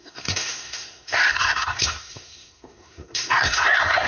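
A turkey gobbling twice, in two rough, warbling bursts about a second and a half and three and a half seconds in, with a few sharp knocks between them.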